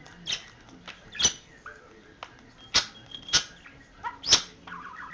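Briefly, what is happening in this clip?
Male budgerigar courting and mounting a finger, giving a soft warbling chatter broken by frequent sharp clicks.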